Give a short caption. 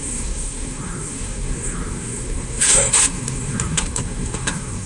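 Clicks and knocks of brass hose fittings being handled.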